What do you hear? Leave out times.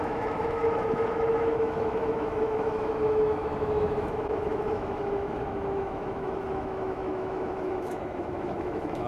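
KBO K2 e-bike's electric drive motor whining steadily over a rush of tyre and wind noise.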